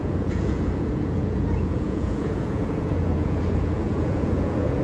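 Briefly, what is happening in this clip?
Walt Disney World Mark VI monorail train running past close by along its beam: a steady low running noise from its motors and rubber tyres.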